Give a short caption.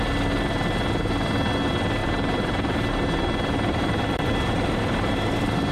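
Airbus H125 (AS350 B3) single-turbine helicopter heard from inside its cockpit in flight: the main rotor and turbine running steadily, with a steady high whine over a low rumble.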